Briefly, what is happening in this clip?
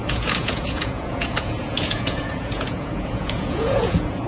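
Computer keyboard being typed on: short irregular runs of key clicks over a steady low hum.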